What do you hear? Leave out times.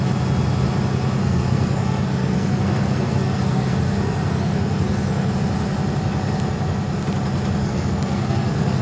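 MAN Lion's City bus driving along, heard from inside the passenger cabin: a steady low engine drone with road and tyre noise.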